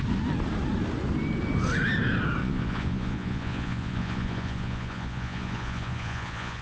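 Wind rushing over a handheld smartphone's microphone, together with skis running over packed, groomed snow. The rushing eases off through the second half as the skier slows to a stop.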